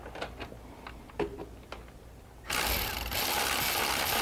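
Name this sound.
electric ratchet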